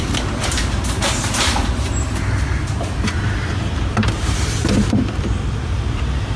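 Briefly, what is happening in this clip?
Plastic produce bags crinkling and rustling as vegetables are handled and pulled from a refrigerator, with scattered clicks and knocks over a low steady hum.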